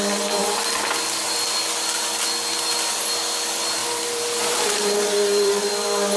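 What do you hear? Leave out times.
Bagless upright vacuum cleaner running steadily with an even motor hum as it is pushed over a rug and a hardwood floor. A few sharp ticks sound as crunchy debris is sucked up into the bin.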